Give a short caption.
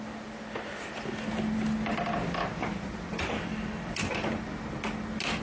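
Scattered sharp clicks and creaks.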